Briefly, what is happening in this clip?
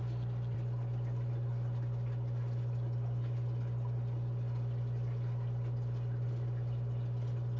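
Steady low hum of a reef aquarium's pumps running, with faint water noise.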